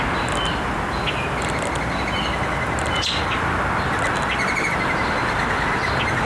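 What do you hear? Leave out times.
American robins calling to a nestling about to leave the nest.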